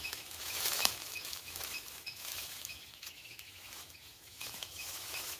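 Water splashing and trickling as a wet cast net is hauled in through the water by hand, with sharper splashes near the start, about a second in and again near the end. A high, evenly repeated chirping runs underneath.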